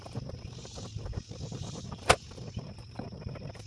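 Footsteps on gravel with small scuffs and ticks, and one sharp click about two seconds in. A steady, high insect chorus swells and fades behind them.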